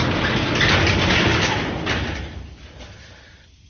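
Sectional garage door being pushed up by hand, its rollers rumbling and rattling along the metal tracks. The noise fades away over the second half.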